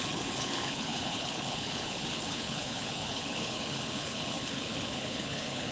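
Converted e-rickshaw electric motor, run from a 36 V battery, spinning a belt pulley at steady speed: an even whir with a faint steady whine.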